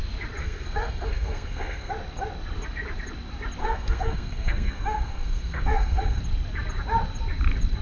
都蘭村, Donghe Township - Frogs
Frogs sound, Dogs barking, Birdsong, Small village